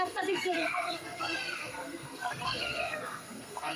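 Voices of people, with a burst of talk at the start and then several high, rising-and-falling calls like children calling out.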